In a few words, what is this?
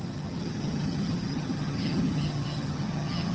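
thunder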